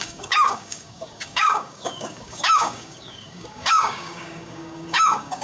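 An animal calling loudly and sharply six times, about once a second, with faint high chirps between the calls.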